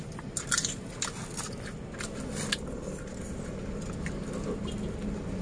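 Steady low rumble of a car heard from inside its cabin, with a steady hum joining about two seconds in. Scattered small clicks and crunches of chewing sound over it.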